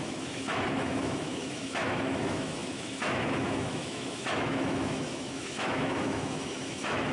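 Giant steam forging hammer striking red-hot steel in a steady rhythm, about seven heavy blows, one every second and a quarter. Each blow is sharp and rings away before the next, over a steady low hum.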